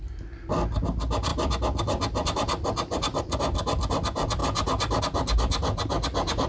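Coin scraping the silver coating off a paper scratch card in quick, rhythmic back-and-forth strokes, starting about half a second in.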